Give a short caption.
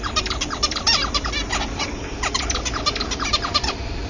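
Zebra finches calling.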